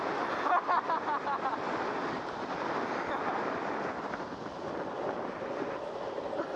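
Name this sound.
longboard wheels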